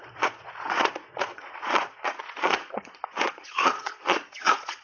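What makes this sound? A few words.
ice eating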